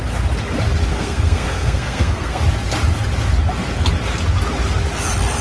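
Wind buffeting the microphone aboard a boat at sea: a heavy, fluttering low rumble over an even rush, with a faint steady hum underneath.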